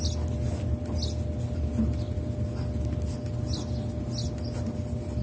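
A pen writing on notebook paper: short, faint scratching strokes, about one or two a second, over a steady low hum.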